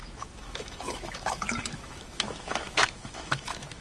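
A man drinking in gulps from a plastic bottle, then the crinkling of a plastic wrapper in his hands, as a run of short crackles and clicks in the second half.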